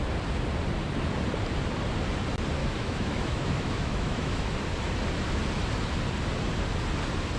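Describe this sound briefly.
Steady rushing roar of white water: a mountain river tumbling over boulders below a waterfall.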